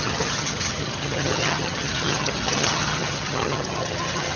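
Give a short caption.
Small waves washing in and draining back over a pebbly, rocky shore: a steady wash of water.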